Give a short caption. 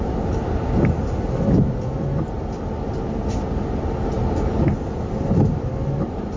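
A slow-moving train rolling past close by.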